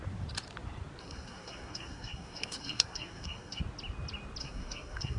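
A small bird calling over and over in a quick, even rhythm of short high chirps, about three a second, over a low rumble of wind or handling on the microphone. There is a single sharp click about two and a half seconds in.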